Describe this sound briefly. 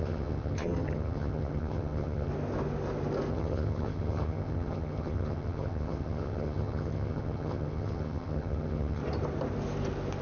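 Small metal spatula stirring and scraping a heap of powdered crystals (copper sulphate, potassium permanganate and salt) on a sheet of paper: faint scratching and rubbing over a steady low hum.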